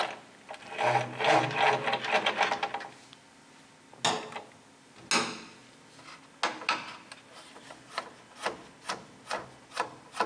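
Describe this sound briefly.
Hard plastic parts of a wind-up radio's clear case and gear drive clicking, knocking and rubbing as they are handled and taken apart.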